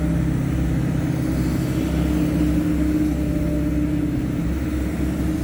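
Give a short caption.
Hydraulic excavator's diesel engine running steadily under working load.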